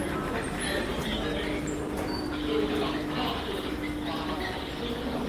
mannheim, main station, railroad traffic
recorded june 28th, 2008, around 10 p. m.
project: "hasenbrot - a private sound diary"